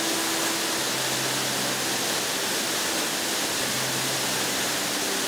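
Waterfall plunging onto rocks: a steady, even rush of falling water.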